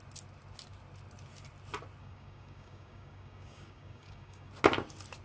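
Side cutters snipping the metal connecting strips between laptop battery cells, heard as a few sharp clicks with small handling noises between them. The loudest snip comes about four and a half seconds in.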